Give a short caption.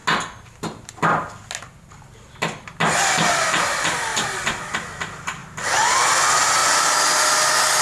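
Handheld electric belt sander switched on.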